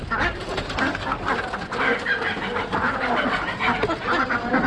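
A crowd of caged domestic ducks quacking over one another, with chickens clucking in the mix: many short calls overlapping without a break.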